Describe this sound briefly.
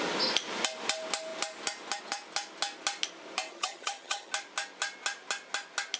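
Small hand hammer striking a steel hoe blade on a steel anvil block.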